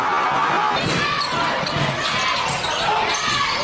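Basketball bouncing on a sports-hall court a few times over steady crowd noise and shouting voices.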